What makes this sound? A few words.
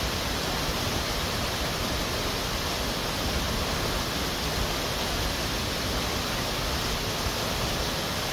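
stream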